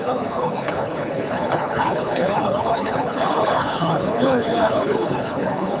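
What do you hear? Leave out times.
Dense crowd chatter: many men talking at once in a steady, unbroken babble of overlapping voices.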